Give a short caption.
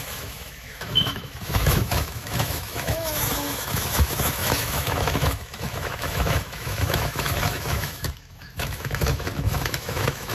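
Thin plastic bags rustling and crinkling as they are untied, handled and stuffed, with irregular crackles and a few soft knocks.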